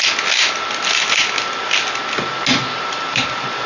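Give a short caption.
3x3 Rubik's cube being turned by hand.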